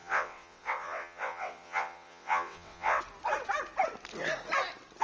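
Hunting dogs barking and yelping in quick succession, about three calls a second, as they attack a wild boar.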